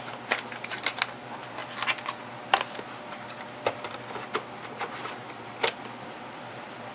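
Irregular sharp plastic clicks and clatter from handling an Iomega Jaz disk cartridge and its drive, a dozen or so, stopping about five and a half seconds in.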